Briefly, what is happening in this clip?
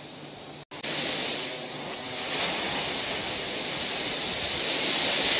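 Strong gusty wind blowing as a steady rushing hiss.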